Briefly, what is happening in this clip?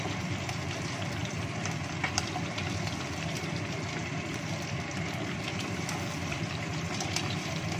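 Chicken wings deep-frying in a small pot of hot oil.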